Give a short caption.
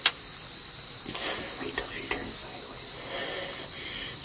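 Hushed whispering, too faint to make out, with scattered sharp clicks and rustles, over a steady high-pitched drone.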